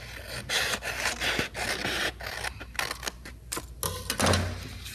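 Scissors cutting through painted paper in a run of quick snips, followed by a few light clicks and a thump about four seconds in.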